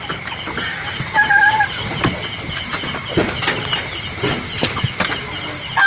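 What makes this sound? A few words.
chicken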